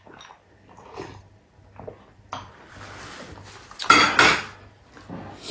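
Small glass bowl set down on a ceramic plate: two sharp clinks in quick succession about three and a half seconds in, with softer clicks and handling noises of tableware around them.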